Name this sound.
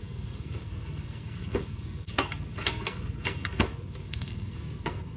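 bolts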